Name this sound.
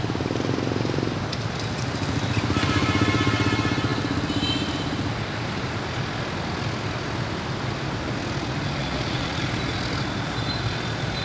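traffic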